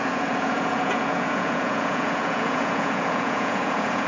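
Heavy crane's diesel engine running steadily as it holds a cog railway car in the air.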